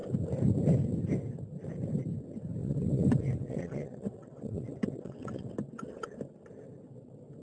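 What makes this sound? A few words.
rifle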